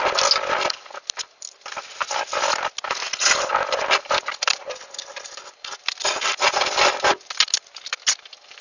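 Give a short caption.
Gray scuff pad rubbed by hand over a painted truck panel in short, irregular strokes with pauses between them, scuffing down the shiny spots to ready the paint for clear coat.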